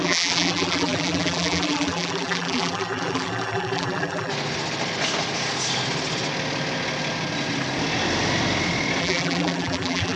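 MAN F8 26.291 hook-lift truck's diesel engine running steadily as the truck drives slowly and turns, with a short knock about half a second in.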